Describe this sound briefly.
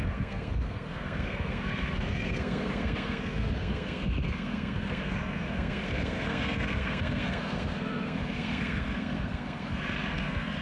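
Distant diesel locomotive of a hill train running steadily as it hauls its carriages along the track, with wind rumbling on the microphone.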